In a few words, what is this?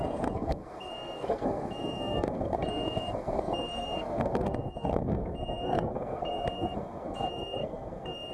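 reversing alarm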